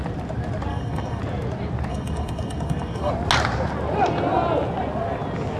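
A wooden baseball bat strikes a pitched ball with a single sharp crack about three seconds in. Under it runs a steady murmur of crowd voices, which swells briefly after the hit.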